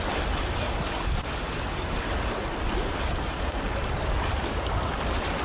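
Steady rush of shallow river current, with wind buffeting the microphone and a couple of faint ticks.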